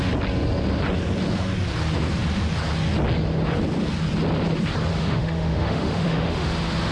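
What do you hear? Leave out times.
Bajaj Pulsar NS200's single-cylinder engine running at high revs under full throttle on a top-speed run, with a steady engine note over heavy wind rush on the microphone.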